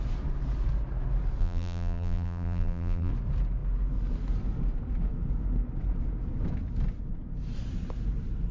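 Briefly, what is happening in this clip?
Steady low rumble of a car driving on the road.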